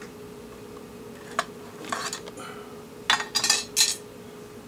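Small hard parts clicking and clattering as they are picked up and moved on a workbench: a single click about one and a half seconds in, a short rattle around two seconds, then a louder run of clatters between three and four seconds. A faint steady hum runs underneath.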